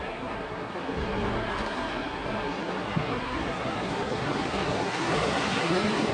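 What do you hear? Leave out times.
Steady rushing of river rapids around a canoe, a loud even hiss of whitewater.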